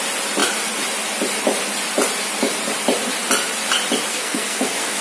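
Marker pen writing on a whiteboard: a series of light, irregular taps and short scratches as the tip strikes and drags across the board's surface.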